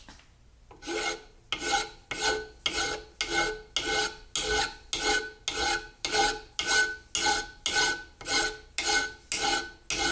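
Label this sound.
file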